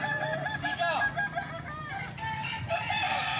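Many Ayam Kukuak Balenggek roosters crowing over one another. Their long crows break into rapid runs of repeated notes, the breed's tiered crow.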